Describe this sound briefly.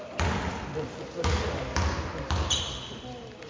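Basketball game sounds in a large, echoing sports hall: a basketball bouncing on the wooden court, sneakers squeaking, and players' indistinct voices and calls.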